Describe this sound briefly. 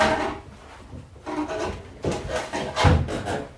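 Fishing gear being handled and moved about on a kayak: irregular knocks, rubs and clatters.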